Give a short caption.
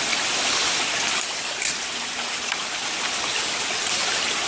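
Small birds give repeated short, high chirps over a steady outdoor hiss.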